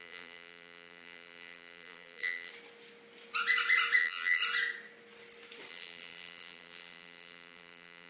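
Squeaky dog toy squeezed rapidly: one short squeak, then a quick run of about eight evenly spaced high squeaks lasting a second and a half.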